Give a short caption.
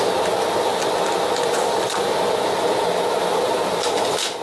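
Scattered small clicks and taps of hands handling a laptop's plastic case and internal parts while taking it apart.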